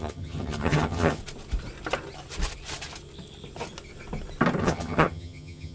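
Irregular knocks, thumps and rustling on a small boat as a freshly landed fish is handled and secured, in three clusters about a second in, around two to three seconds in, and near five seconds in.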